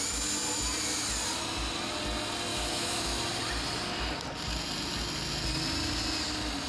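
Electric motors of a Huina remote-control toy excavator whining steadily, the pitch wavering a little, as the arm lifts and swings a bucket of sand.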